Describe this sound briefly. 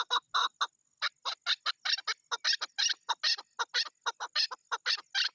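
Chukar partridge calling.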